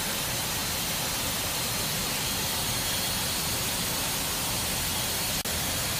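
Loud, steady rush of wind and jet engine noise through the open paratroop door of a C-17 Globemaster III in flight, with a momentary break in the sound near the end.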